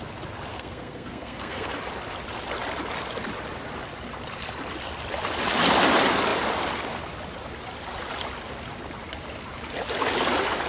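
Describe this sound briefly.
Ocean surf: waves washing in and receding.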